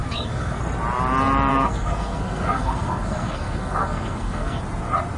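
One long, drawn-out animal call lasting just under a second, about one and a half seconds in, over a steady low rumble, with short faint calls scattered through the rest.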